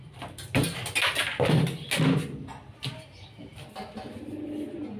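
A stainless-steel machine frame being set down and shifted on a plywood sheet over a tiled floor: several loud knocks and clatters with a metallic ring. A pigeon coos softly near the end.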